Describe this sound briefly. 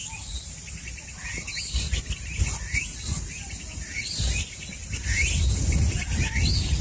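Birds chirping over and over in short rising calls above a faint high outdoor hiss.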